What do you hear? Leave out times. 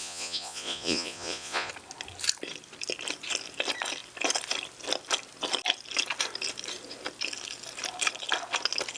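Close-miked eating of a pepperoni cheese pizza: bites into the slice and continuous chewing, full of small clicks and crackles.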